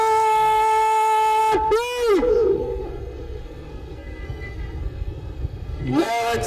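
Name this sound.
horn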